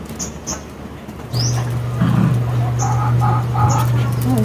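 Scattered short, high chirps of small birds, with a few faint puppy whimpers and squeaks in the second half, over a steady low hum.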